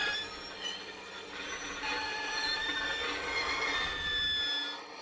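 Metal screeching: several drawn-out high squeals overlap at different pitches over a low grinding rumble, as a demolition excavator's jaws tear into a concrete building. The rumble drops away near the end while the squealing goes on.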